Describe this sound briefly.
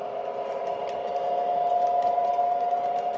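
O scale model passenger train running along the track, a steady mechanical hum with light scattered clicking from the wheels on the rails.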